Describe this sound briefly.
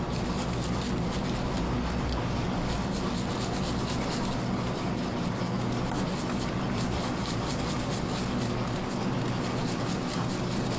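Clear plastic vacuum-seal bag crinkling in bursts as seasoned beef ribs are handled into it.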